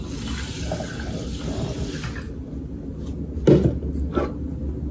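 Water pouring from a plastic measuring jug onto rinsed brown rice in a stainless steel saucepan, a steady splashing stream that stops after about two and a half seconds. About a second later there is a single sharp knock.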